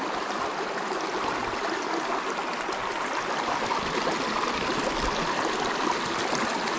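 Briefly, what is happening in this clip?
Small rocky forest creek rushing and splashing over stones in a steady, even rush, with a few sharp knocks.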